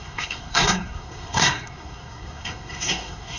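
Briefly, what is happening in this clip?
A wooden stick knocking and scraping burning logs and embers about in a steel brazier.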